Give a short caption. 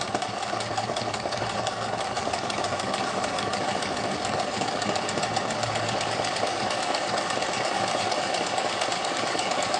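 Singer 20U semi-industrial zigzag sewing machine running steadily, stitching around the edge of felt appliqué petals.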